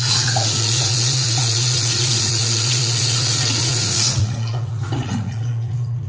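Water running from a two-handle faucet into a stainless-steel sink, cold only because the hot side gives no water. The flow is shut off about four seconds in, followed by a soft knock.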